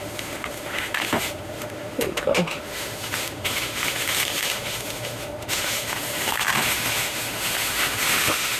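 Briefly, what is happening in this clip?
Bubble wrap and a padded paper mailer crinkling and rustling as they are handled and pulled apart, in irregular bursts of scratchy noise with short crackles.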